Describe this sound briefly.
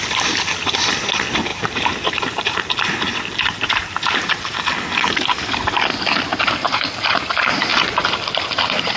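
Pigs munching acorns: irregular crunching and sharp cracks as the nuts are bitten open and chewed, a few louder cracks standing out.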